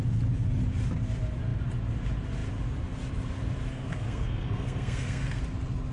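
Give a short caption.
Car cabin noise while driving in town traffic.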